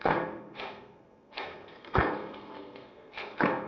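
Airsoft guns firing irregular single shots, sharp cracks that each carry a short echo off concrete walls.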